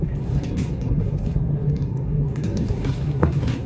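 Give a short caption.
A few faint clicks from a bunch of keys on a lanyard being handled, over a steady low hum.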